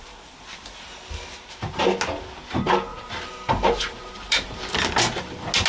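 Laundry being pulled out of a front-loading washing machine drum into a plastic laundry basket: fabric rustling and a series of sharp knocks and bumps, starting about two seconds in and coming roughly every second.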